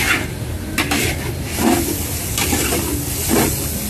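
A metal spatula scraping and stirring a yellow mixture frying in oil in a large metal wok, in irregular strokes about two a second, with a faint sizzle underneath.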